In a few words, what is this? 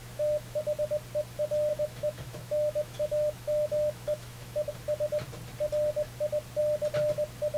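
Morse code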